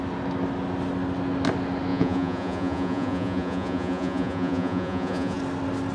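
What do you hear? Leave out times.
A steady low machine hum on two held pitches, with a few light clicks and taps of a screwdriver tightening fasteners in the engine bay.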